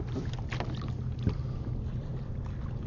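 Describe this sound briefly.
Water lapping against a fishing kayak's hull over a steady low hum, with a few sharp knocks.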